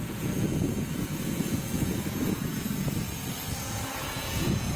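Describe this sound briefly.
Radio-controlled scale Bell LongRanger helicopter in flight. Its engine and rotor whine rise and fall in pitch as it passes, over a gusty low rumble.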